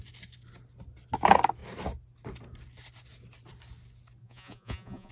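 Trading cards being handled and sorted by hand: soft slides and small clicks of card stock as cards are moved from one stack to the other, with one louder scrape about one and a half seconds in.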